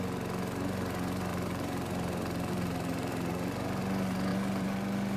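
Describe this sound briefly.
Gasoline walk-behind push mower's single-cylinder engine running steadily as it is pushed through tall grass.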